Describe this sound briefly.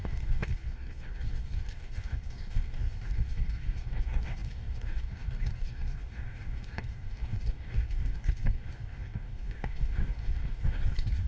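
Mountain bike rattling and knocking over a rough downhill trail, with irregular sharp clacks over a heavy low rumble.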